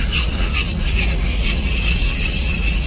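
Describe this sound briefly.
Knife blade rubbed over the fine-grit side of a hand-held diamond sharpener, a faint, steady rasping of many short strokes. It is quiet because the fine grit is a much smoother surface.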